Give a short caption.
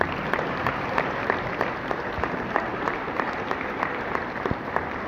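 Audience applauding.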